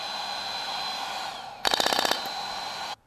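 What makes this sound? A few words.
shockwave therapy device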